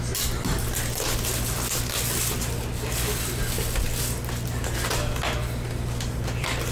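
Crinkling and tearing of 2020 Bowman baseball card pack wrappers and rustling of cards being handled, in irregular short bursts with a sharper knock about half a second in, over a low steady hum.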